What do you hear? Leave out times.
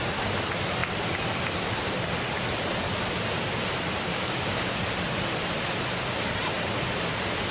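Kani-daru, a small waterfall on the Kawazu river, pouring into its plunge pool: a steady, unbroken rush of falling water.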